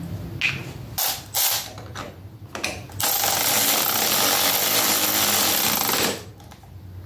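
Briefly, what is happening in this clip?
Cordless electric ratchet running, tightening the battery terminal bolts.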